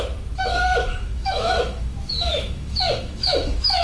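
A restrained dog whining in a series of short whimpers, each falling in pitch, about two a second.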